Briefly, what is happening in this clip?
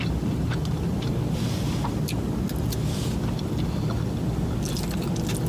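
Close-up eating sounds: a fork scraping and scooping through a Chipotle bowl of rice, chicken, cheese and sour cream, with small clicks and chewing, over a steady low rumble.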